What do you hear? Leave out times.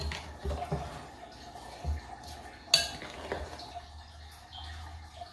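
Dough being mixed by hand in a glass jug, with soft knocks of the jug on a wooden table.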